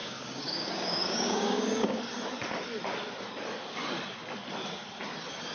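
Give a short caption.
R/C monster trucks racing across a concrete floor, their motors whining and rising and falling in pitch as they accelerate, with voices of onlookers in the hall.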